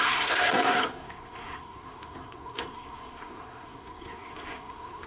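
Coins clattering in a coin pusher arcade machine for about the first second. Then the machine runs quietly, with a faint steady whine and a single sharp click.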